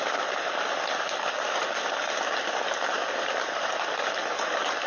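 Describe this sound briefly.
Light rain pattering: a steady hiss dotted with irregular ticks of single drops.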